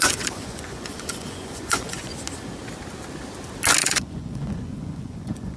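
Lighting tinder for a campfire: two sharp clicks, then a short rasping scrape about four seconds in.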